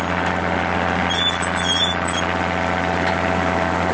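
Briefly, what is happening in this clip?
Fishing boat's engine running steadily: a loud, even, low drone with a stack of steady hum tones that holds throughout while the catch is brailed aboard.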